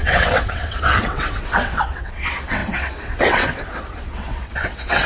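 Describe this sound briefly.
Boston terrier making short breathy noises and small squeaks while squirming and playfully mouthing a person's hand.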